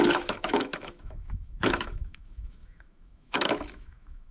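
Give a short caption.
Wood being struck or broken.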